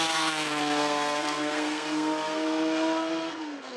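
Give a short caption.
Ford Capri 3100 RS touring car's naturally aspirated Ford-Cosworth V6 racing engine at full throttle.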